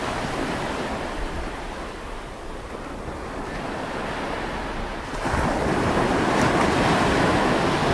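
Ocean waves: a steady wash of surf that swells louder about five and a half seconds in and eases again near the end.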